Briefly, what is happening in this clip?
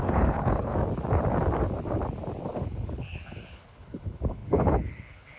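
Zwartbles sheep bleating over and over, short wavering calls from several animals.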